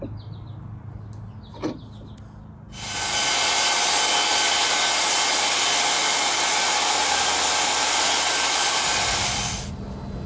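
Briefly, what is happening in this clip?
A table saw ripping a thin strip of plywood.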